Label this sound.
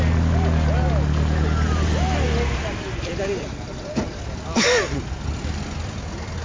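car engine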